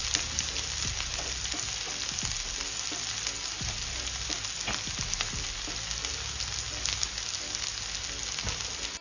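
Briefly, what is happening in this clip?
Chopped onion and pepper sizzling in hot olive oil in a frying pan.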